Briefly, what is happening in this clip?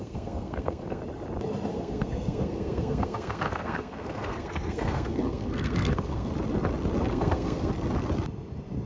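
Wind buffeting the microphone over the rumble of a passenger train running, recorded from an open window, with a few clatters of wheels on the rails.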